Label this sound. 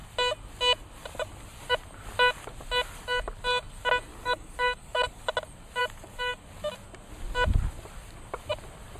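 metal detector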